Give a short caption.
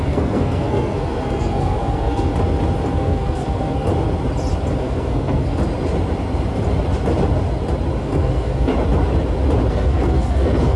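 Keisei 3400 series electric commuter train running at speed, heard from inside the car by the doors.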